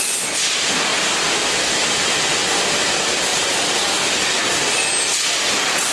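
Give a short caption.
Automatic bagging and palletising line running.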